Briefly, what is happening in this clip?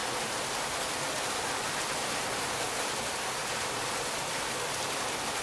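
Artificial waterfall fountain: a single stream of water falling from a high ledge and splashing steadily into a shallow pool.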